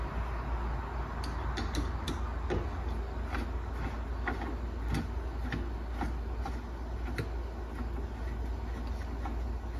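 Subwoofer mounting screws with lock washers being turned by a hand screwdriver, giving scattered light clicks at irregular spacing, about one a second, over a low steady hum.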